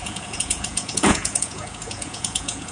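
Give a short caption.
Scattered faint clicks and knocks.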